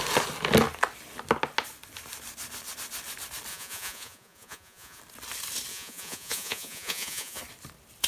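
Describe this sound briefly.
Hands squeezing and crumbling lumps of dry, reformed sandy dirt, a crunching, gritty crumble with grains falling back onto the pile.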